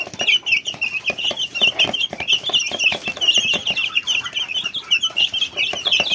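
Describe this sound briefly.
A flock of young chicks peeping constantly as they crowd a feed tray: a dense stream of short, high chirps over soft taps of beaks pecking at the mash.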